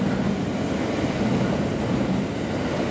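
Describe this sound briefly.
JR West 683-series Thunderbird electric express train pulling away and accelerating past. Its inverter-driven motors whine with a pitch that climbs as it gathers speed, over a rumble and clatter of wheels on rails that grows steadily louder.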